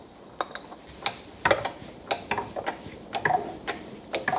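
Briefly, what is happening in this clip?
Workshop press pressing a new roller bearing down onto a motorcycle steering stem through a scaffold-tube drift.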